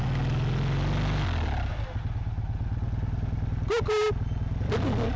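Citroën 2CV 4x4's engine working under load off-road: revving high, then dropping in pitch after about a second and a half and running on unevenly. About three and a half seconds in, a short loud shout cuts through.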